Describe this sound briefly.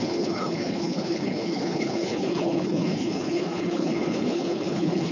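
Steady cabin noise inside a Boeing 777-300ER rolling along the ground: a constant low rumble and hiss from its GE90 engines and wheels, with a faint steady whine above it.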